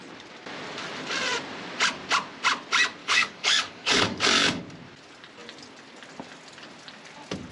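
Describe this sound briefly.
Cordless drill-driver driving screws into wooden framing in bursts.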